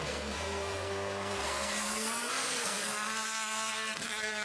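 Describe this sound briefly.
Racing car engines accelerating hard, revving up through the gears, each climb in pitch dropping back at a gear change. The sound comes in three passes of different cars, joined by abrupt cuts.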